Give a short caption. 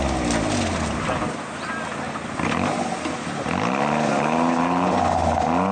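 Suzuki Jimny's 660 cc three-cylinder turbo engine revving up and down under load as it crawls over steep, rutted dirt. The revs rise and fall in several separate bursts, with short lulls at lower revs between them.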